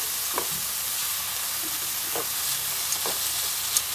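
Silkworms sizzling steadily as they are stir-fried in oil in a pan, with a few brief scrapes of the stirring utensil and a sharp click about four seconds in.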